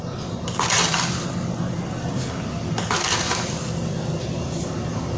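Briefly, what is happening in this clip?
Spoonfuls of sugar being added to a saucepan of tea on a gas stove.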